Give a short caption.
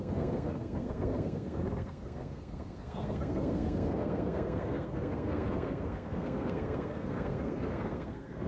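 Strong storm wind buffeting the microphone in gusts, over the steady noise of heavy surf breaking.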